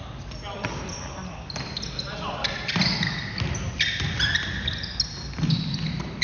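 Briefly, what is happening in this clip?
Basketball bouncing on a hardwood gym floor as it is dribbled up the court, with repeated short thuds in a large hall, mixed with players' voices calling out.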